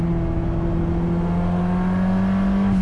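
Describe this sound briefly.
SR20DET turbocharged four-cylinder engine in a 1973 Datsun 240Z running steadily at cruise.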